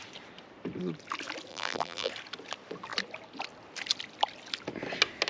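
Water sloshing around a plastic fishing kayak, with scattered knocks and taps as a small bluegill is handled and tossed back. The fish hits the water with a splash about three seconds in.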